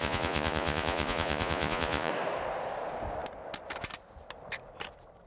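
H&K UMP45 submachine gun firing a long fully automatic burst of .45 ACP, about ten shots a second, stopping about two and a half seconds in. The echo fades after it, with a few scattered sharp pops.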